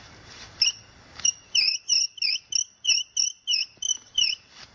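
Cedar bow drill squeaking as the bow is stroked back and forth, short squeals about three a second starting about a second in, each dipping and rising in pitch. A light scrape comes with the strokes as the bow drags across the ground.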